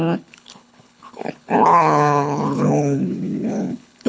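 Soft coated wheaten terrier growling close to the microphone with a clear pitch: the tail of one growl at the start, then one long growl from about two seconds in that sinks slightly in pitch. A play growl, which the owner takes as not being angry.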